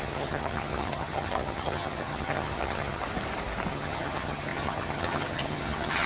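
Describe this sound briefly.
Jeep Rubicon driving on a rough backroad: steady tyre and road noise over a low engine rumble, with scattered clicks and knocks.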